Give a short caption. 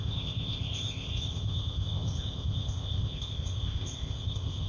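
Night insect chorus: a steady, rapidly pulsing cricket trill, with short high chirps repeating over it and a steady low rumble beneath.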